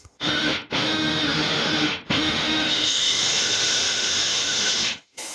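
Electric countertop blender motor running in three runs, cutting out briefly just before a second in and again after about two seconds, then stopping near the end. It is puréeing tomatoes, leeks, onions, garlic and black mbongo spices into a thick paste.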